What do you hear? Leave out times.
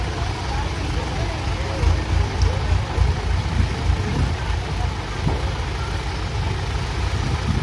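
Diesel engine of a hydra mobile crane working under load as it lifts an overturned truck, a steady low drone.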